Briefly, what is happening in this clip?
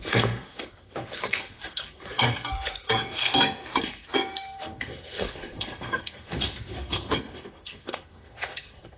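Chopsticks clicking and clinking against ceramic bowls and plates during a meal, in many short, irregular taps.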